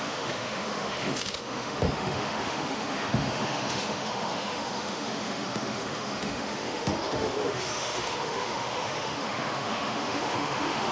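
Shark cordless stick vacuum running over carpet with a steady whooshing hum. Three short knocks come through it, about two, three and a half and seven seconds in.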